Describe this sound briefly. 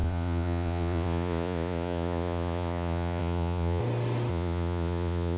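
Mitsubishi Fuso Canter dump truck's diesel engine revving hard, straining to pull the truck out of deep mud where it is stuck.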